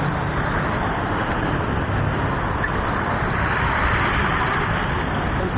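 City street traffic: cars and buses running along the road in a continuous rumble, swelling as a vehicle passes close about two-thirds of the way through.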